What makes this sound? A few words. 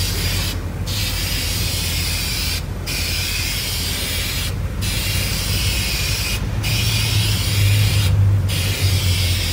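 spray paint can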